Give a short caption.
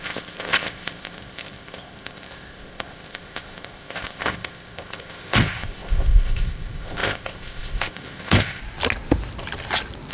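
Sticks being struck and broken up for firewood.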